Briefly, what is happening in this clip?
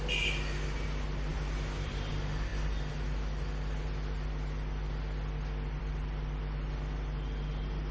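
Steady low hum with a hiss over it, holding level throughout.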